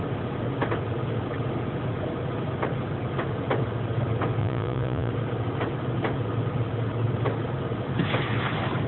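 Steady low mechanical hum heard from inside a car's cabin in a stalled automatic car wash, with scattered light ticks and a short hiss about seven and a half seconds in.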